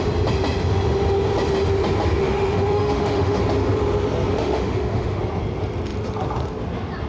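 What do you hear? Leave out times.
Shinano Railway 115 series nine-car electric train pulling out and passing close by: the traction motors whine, rising in pitch as it accelerates, and the wheels clack over rail joints.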